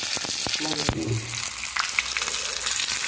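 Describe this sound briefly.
Tadka sizzling and crackling: mustard seeds and chopped green chillies spluttering in hot oil in a small pan.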